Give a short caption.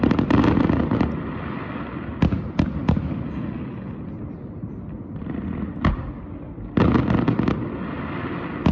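Fireworks display: aerial shells going off with sharp bangs and crackling, in several dense volleys with shorter lulls between them.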